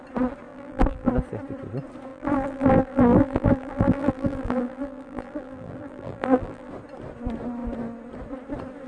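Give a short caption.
Honeybees buzzing in a steady hum around an opened hive, with scattered knocks, taps and scrapes of a metal hive tool and wooden hive parts as the lid comes off and the frames are worked.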